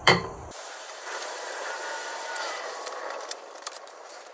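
Aerosol lubricant sprayed onto a Stoeger M3000 semi-auto shotgun's action: a sharp click, then a hiss of spray for about two seconds, followed by small metallic clicks as the action is handled.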